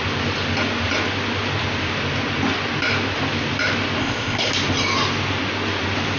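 Sliced onions sizzling in oil in an aluminium kadai, with a steady hiss, while a metal ladle stirs them and knocks and scrapes against the pan several times, most around the middle.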